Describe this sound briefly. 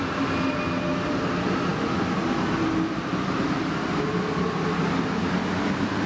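Alstom NS-16 rubber-tyred metro train pulling out of the station and accelerating, its traction motors whining in several tones that rise slowly in pitch over a steady running rumble.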